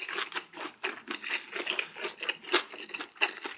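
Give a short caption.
Close-miked eating.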